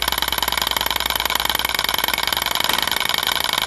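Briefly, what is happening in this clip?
Small glass-cylinder beta Stirling engine with a free glass displacer, running fast with a rapid rattling knock. The knocking comes from the glass displacer striking the thin, non-Pyrex glass cylinder wall. The sound starts abruptly.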